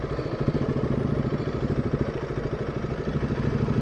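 Motorcycle engine running near idle with a steady, even pulse as the bike rolls slowly to a stop.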